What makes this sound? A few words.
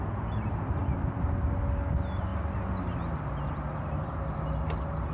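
wind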